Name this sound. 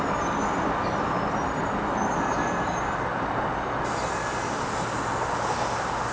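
city traffic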